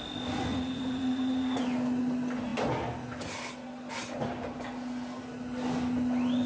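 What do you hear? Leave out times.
Spindle of an LMW JV Kraft 5-axis vertical machining centre running with a steady whine.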